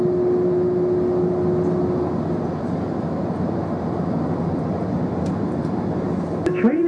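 Airport people-mover train running between stations, heard from inside the car: a steady rumble of the ride with a held tone that fades out about two seconds in. Near the end an automated announcement begins.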